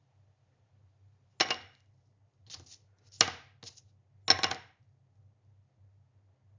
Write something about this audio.
drop pencil on table
drawing, drop, pen, pencil, scribble